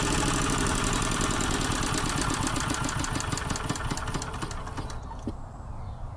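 Small four-stroke stationary engine of a BSA 300 watt military generator set running with a rapid, even firing beat. It grows steadily fainter and dies away near the end.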